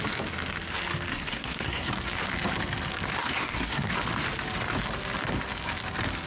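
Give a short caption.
Hard tyres of a Honda Monpal electric mobility scooter crunching over gravel as it rolls along, a dense, irregular crackle of small stones.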